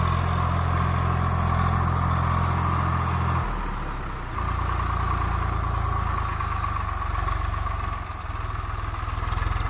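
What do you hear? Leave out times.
Diesel tractor engine running loud and steady, with a deep, even drone.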